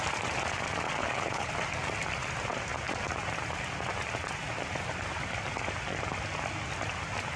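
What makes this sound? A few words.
rain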